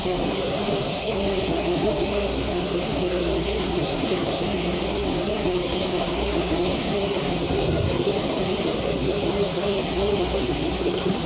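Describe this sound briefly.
A steady machine hum with an even hiss, unchanging throughout.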